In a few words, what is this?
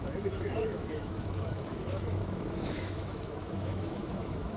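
crowd ambience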